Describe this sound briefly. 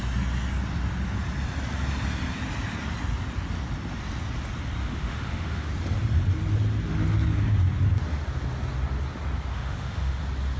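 Street traffic noise.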